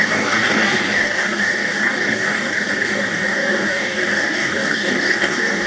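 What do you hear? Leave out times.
Low hum of idling safari vehicle engines under a steady high-pitched drone.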